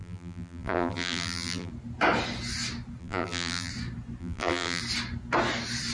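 Chalk on a blackboard as numbers are circled: about five quick strokes, each starting with a tap and trailing off in a short scratch.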